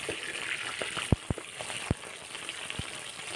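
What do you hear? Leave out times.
Fish pieces frying in hot mustard oil in a kadai: a steady sizzle as they are turned over with a metal spatula.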